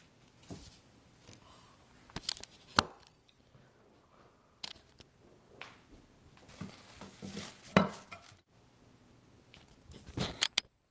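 A paper napkin rustling as it wipes spilled chocolate milk off a wooden table, with scattered knocks and clinks of a bowl and spoon.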